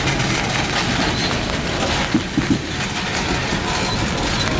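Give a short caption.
Loaded coal cars of a freight train rolling past close by, with a steady rumble of steel wheels on the rails.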